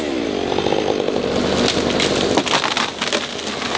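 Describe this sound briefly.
Pole saw cutting a notch into an overhead limb.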